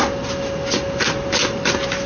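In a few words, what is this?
playing cards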